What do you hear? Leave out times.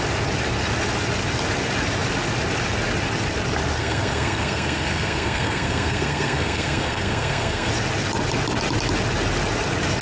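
Steady hiss and low rumble of meat and bones cooking in an aluminium pot over a gas burner.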